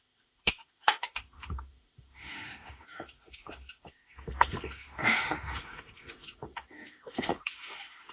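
A rock climber moving on granite: scattered clicks, taps and scuffs from hands, shoes and gear against the rock, mixed with stretches of rubbing, rustling noise.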